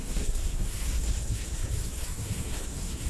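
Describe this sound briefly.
Handheld whiteboard eraser rubbing across a whiteboard, scrubbing off marker writing.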